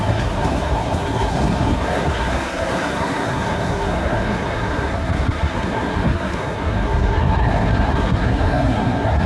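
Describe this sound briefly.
Suspended monorail train running.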